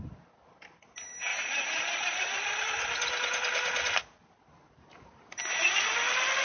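Ridgid 18V cordless impact gun spinning out already-loosened, rusted motor housing bolts in two runs, about three seconds and then about two. Each run opens with a rising whine as the motor spins up.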